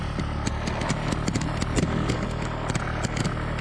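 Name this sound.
motorbike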